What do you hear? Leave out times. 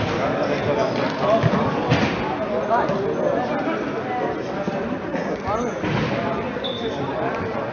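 Indoor futsal game in a large, echoing sports hall: the ball being kicked and bouncing on the hard floor amid players' and spectators' shouts.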